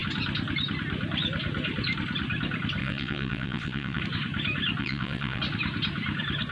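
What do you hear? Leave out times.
Open-air riverbank ambience: many small birds chirping over a steady low rumble.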